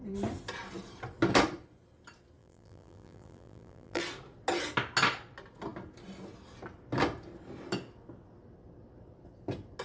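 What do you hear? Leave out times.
Slotted spoon scraping and clinking against a frying pan and tapping on bowls in irregular clatters with short pauses, as boiled papaya cubes are scooped out of the pan.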